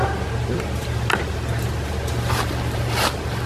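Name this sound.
dog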